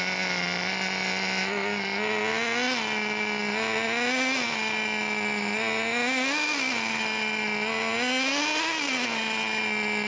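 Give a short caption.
Small nitro (glow-fuel) engine of an RC monster truck running steadily at a high idle.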